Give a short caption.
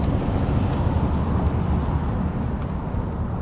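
A van driving past close by.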